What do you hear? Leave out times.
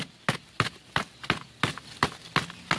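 A plastic bucket used as a plant pot being knocked on its side by hand.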